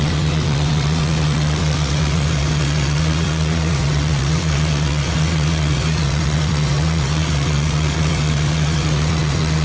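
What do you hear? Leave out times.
Thermal spray booth equipment running with a steady low hum, heard through the booth window.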